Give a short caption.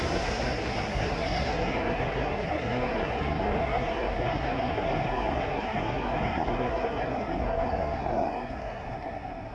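W7 series Shinkansen train pulling out and gathering speed, its running noise and whine growing steadily louder as the cars pass.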